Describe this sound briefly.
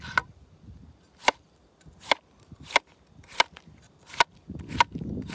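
Steel cleaver slicing a cucumber on a plastic cutting board: about a dozen sharp, evenly spaced chops, each blade stroke ending in a knock on the board.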